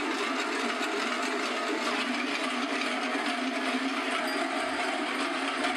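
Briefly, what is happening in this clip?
Many large cowbells (cencerros) clanging together in a dense, unbroken din, without let-up.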